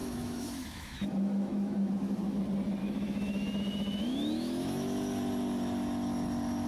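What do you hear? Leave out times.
Turbocharged jet boat engine running hard at speed.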